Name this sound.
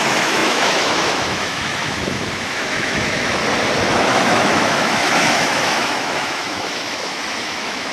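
sea waves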